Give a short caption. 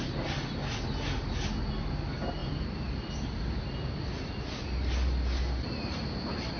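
Chickens clucking, over insects calling.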